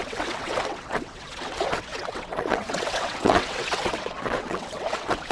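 Water splashing and slapping against the nose of a paddle board as it is paddled over calm sea, with irregular splashes from the paddle strokes.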